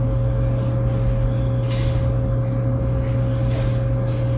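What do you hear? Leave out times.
Steady low electrical hum with a thin, steady higher tone over background hiss: the noise floor of the voice-over recording while the narrator is silent.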